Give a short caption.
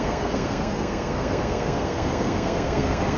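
Sea surf washing steadily against coastal rocks, swelling and easing with the waves, with wind on the microphone.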